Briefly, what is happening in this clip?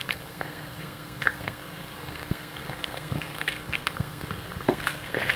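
A Shih Tzu chewing a dog biscuit: faint, irregular crunches and clicks.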